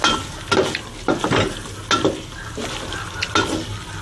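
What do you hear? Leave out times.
Stirring chayote strips in tomato sauce in a hot pan: a utensil scraping and clicking against the pan at an irregular pace, over a soft sizzle. The dish is half cooked.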